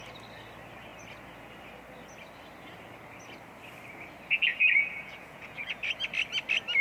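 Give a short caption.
Small songbird singing in two bouts of quick, high chirps.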